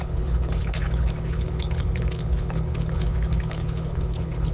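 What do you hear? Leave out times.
A person eating: chewing, with scattered small clicks and taps, over a steady low hum.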